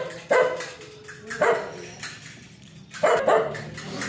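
A small black dog barking aggressively: about five short, sharp barks, irregularly spaced, with two in quick succession near the end.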